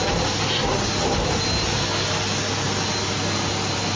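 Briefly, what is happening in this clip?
Numatic Henry cylinder vacuum cleaner running with a steady hiss and hum as its metal wand and floor tool are worked over carpet, with occasional knocks.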